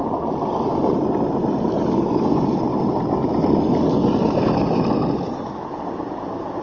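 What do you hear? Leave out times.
1/6-scale radio-controlled Willys Jeep's motor and drivetrain running as it crawls over a dirt trail.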